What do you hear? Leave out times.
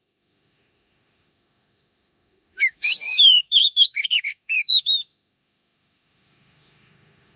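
Female Oriental magpie-robin calling.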